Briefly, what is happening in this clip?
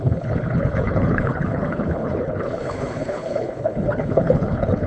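Scuba regulator breathing underwater.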